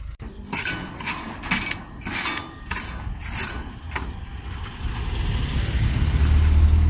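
Seven or so short scraping strokes, about two a second, from a hand tool worked at the sand pile and steel mesh. A low rumble builds in the last two seconds.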